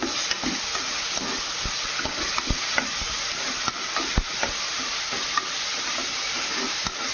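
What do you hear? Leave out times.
Sliced onions, green chillies and ginger-garlic paste sizzling in oil in a pressure cooker pot.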